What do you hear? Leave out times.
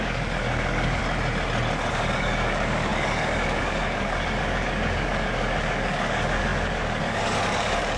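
Cummins NTA-855 six-cylinder turbo diesel of a 1994 John Deere 8970 4WD tractor idling steadily.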